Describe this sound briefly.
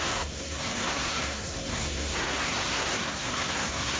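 Compressed-air spray gun hissing steadily as it sprays a full coat onto the hot part, at 2.5–3 bar.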